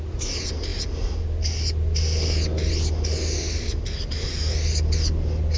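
Aerosol spray paint can hissing in many short bursts with brief breaks between them, as a 600ml Molotow Burner copper chrome can with a pink dot fat cap sprays paint onto a wall.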